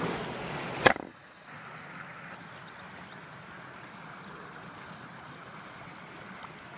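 Wood fire burning in the open, a noisy crackle with a sharp knock at the start and a loud crack just before a second in. It drops suddenly to a fainter, steady outdoor hiss for the rest.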